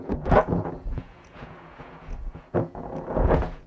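A man blowing breath into a rubber balloon to inflate it, in two long blows, the second starting a little after two seconds in, with dull low thumps.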